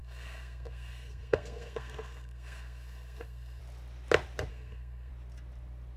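Handling of an aluminium beer can: a few light clicks, then one sharp knock about four seconds in as the can is set down on the plastic lid of a cotton-swab tub, with a smaller knock just after. Soft rustling in the first few seconds, over a steady low hum.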